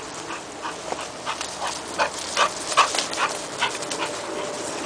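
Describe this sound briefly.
A bulldog panting and moving through grass and dry leaves close by.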